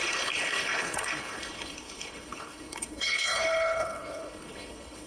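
A single bell-like chime rings once about two and a half seconds in and dies away over a little more than a second.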